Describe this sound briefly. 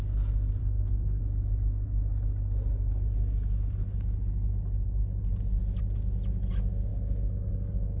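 A car's engine and road noise heard from inside the cabin: a steady low rumble, with a few faint ticks over it.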